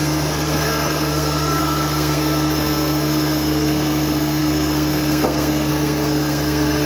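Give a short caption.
Foley Belsaw circular sawmill running.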